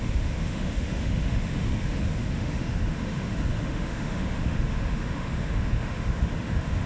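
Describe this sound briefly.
Rough surf breaking and washing up a sandy beach in a strong wind, with wind buffeting the microphone.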